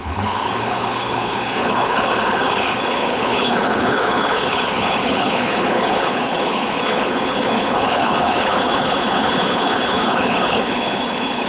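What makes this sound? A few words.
hand dryer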